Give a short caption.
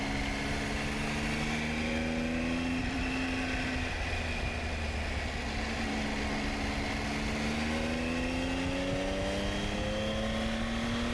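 Triumph Tiger 800's three-cylinder engine running under way on the road.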